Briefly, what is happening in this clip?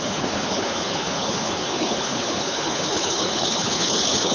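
Shallow mountain stream rushing over rocks in a riffle, a steady rushing noise.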